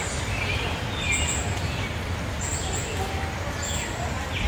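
Birds chirping in short calls about once a second, over a steady low rumble.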